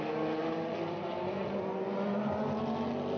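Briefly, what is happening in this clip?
Endurance race car engine under hard acceleration.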